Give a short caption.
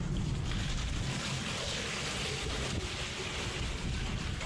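Water poured from a bucket into a basin set in a tyre.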